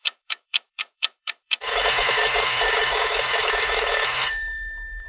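Alarm clock ticking, eight even ticks at about four a second, then its bell ringing for nearly three seconds and fading away.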